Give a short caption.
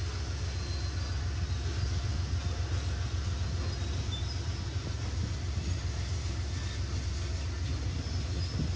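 Gravel train led by an Iowa Interstate diesel locomotive moving along the track.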